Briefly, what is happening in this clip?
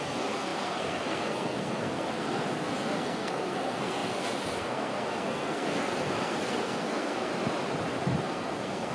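Surf washing and breaking against a rocky shore under a steady wind.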